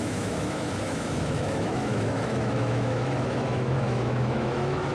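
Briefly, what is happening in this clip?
Several dirt-track modified race cars' V8 engines running hard around the oval. Their engine notes rise and fall in overlapping swells as the cars lift off and accelerate.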